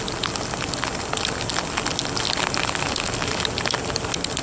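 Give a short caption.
Graupel pellets and wet snow falling, landing as faint, irregular ticks over a steady hiss.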